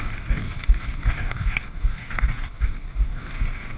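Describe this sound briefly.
Skis swishing through deep powder snow in a run of turns, each turn a rush of snow, with low thumps and wind buffeting on a body-worn camera microphone.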